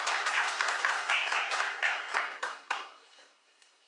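Applause from a small audience, dense hand clapping that thins out to a few single claps and stops about three seconds in.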